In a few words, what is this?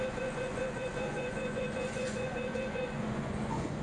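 train door alarm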